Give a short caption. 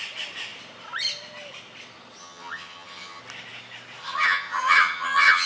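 Yellow-naped parrots (Amazona auropalliata) calling: scattered single calls.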